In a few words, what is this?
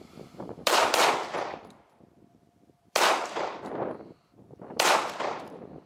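pistol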